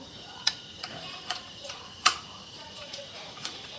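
Hex key working a bolt on a motorcycle's exhaust mount, making faint, irregular metal clicks and ticks as the key is turned and reseated. Four sharper clicks stand out, the loudest about two seconds in.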